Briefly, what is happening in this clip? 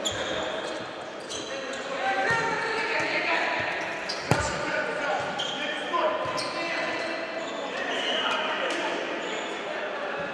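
Futsal ball being kicked and bouncing on the hard indoor court, sharp thuds that echo around the hall, with players shouting to each other throughout.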